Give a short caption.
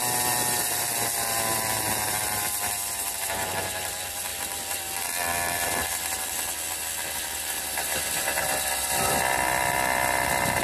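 Wildcat PK80 80cc two-stroke bicycle engine running at a steady buzzing cruise.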